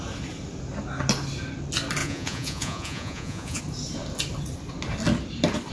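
Close-miked chewing and mouth sounds of someone eating a fried chicken sandwich and coleslaw. A metal fork scrapes and taps in a plastic coleslaw cup, giving sharp clicks, the loudest near the middle and after about five seconds.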